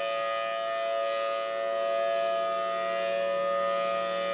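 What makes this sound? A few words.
tornado siren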